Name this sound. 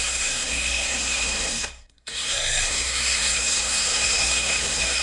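drill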